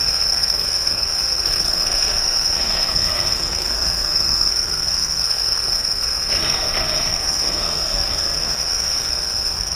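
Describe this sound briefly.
Freight train of flatcars loaded with steel rail rolling slowly past on a curve.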